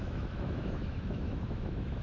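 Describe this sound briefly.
Steady vehicle and road noise with wind buffeting the microphone.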